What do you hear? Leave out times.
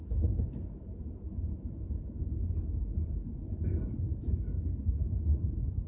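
Road and engine noise heard inside a moving Mercedes-Benz car: a steady low rumble from the tyres and engine, with occasional small clicks and ticks from the cabin.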